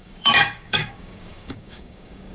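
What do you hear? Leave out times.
Light clinks and knocks of glass as rolled oats are tipped into a glass food-processor bowl and the bowl is handled.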